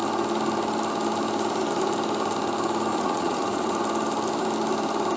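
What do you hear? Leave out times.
Super 8 film projector running: a steady motor whir with a fast, even shutter-and-claw clatter. There is no sound from the film itself, since the home movie is silent.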